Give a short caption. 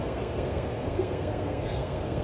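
Bushveld ambience.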